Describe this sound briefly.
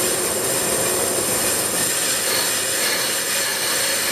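Accu-Turn 8944 brake lathe running with its cutting bits taking a rough cut of about ten thousandths off each face of a brake rotor, which is wrapped in a rubber damping band: a steady, even scraping noise with a faint steady hum.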